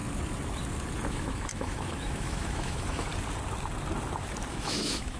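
Wind buffeting the microphone: a steady low rumble, with a faint click near two seconds in and a short hiss about five seconds in.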